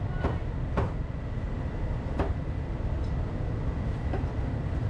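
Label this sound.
cleaver chopping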